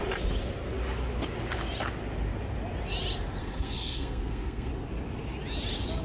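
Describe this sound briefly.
Small birds chirping in the woods.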